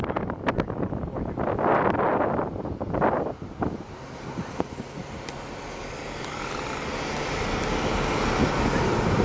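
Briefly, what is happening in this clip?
Wind buffeting the microphone of a moving car, with the car's road and engine noise underneath.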